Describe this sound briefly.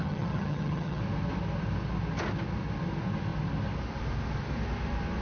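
Kitchen background: a steady low mechanical hum with a few sharp knocks or clanks.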